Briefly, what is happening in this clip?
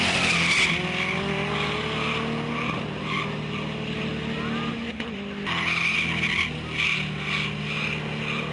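Car engines revving hard with tyres spinning and squealing in a burnout. Later engines climb in pitch as cars accelerate away, and the sound changes abruptly a few times.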